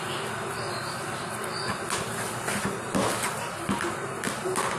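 Thick butter slime being stretched by hand and stirred with a spatula in a plastic bowl, giving a run of sharp sticky pops and clicks from about two seconds in. The loudest comes just after three seconds.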